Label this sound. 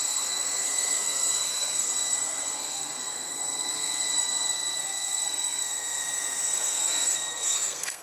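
RC helicopter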